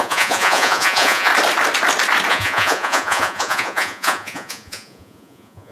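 Audience applauding the end of a talk: dense clapping that starts at once and dies away about four and a half seconds in.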